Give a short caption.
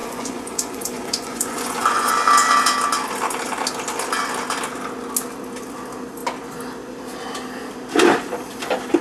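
Copper water pipe being handled against wooden joists.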